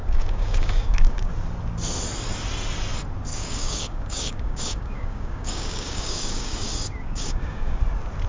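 Aerosol spray paint can spraying: one spray of about a second and a half starting about one and a half seconds in, then several short bursts, and one more brief burst later on. A steady low rumble runs underneath, and a thump just before the end is the loudest sound.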